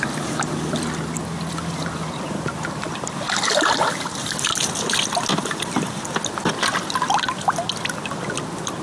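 Water splashing and trickling as a carp is released from a landing net and swims off, with water dripping from the lifted net; the loudest splashing comes about four seconds in, followed by scattered drips and clicks.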